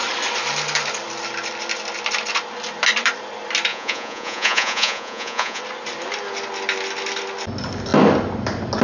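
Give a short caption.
Socket wrench on 10 mm bolts: a long run of rapid clicking with small metal clinks as the scooter's floorboard bolts are loosened.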